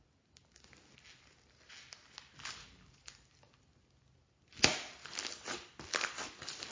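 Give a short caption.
Slime being kneaded and pressed by hand, giving wet squishing and crackling in quick, irregular strokes.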